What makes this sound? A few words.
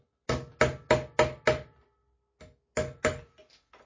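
hammer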